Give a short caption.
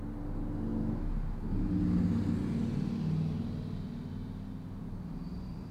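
A passing vehicle.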